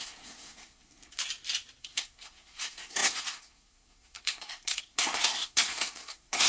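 Plastic perler bead pegboards clacking against one another as they are handled and stacked, in a series of short clatters, the sharpest about halfway through.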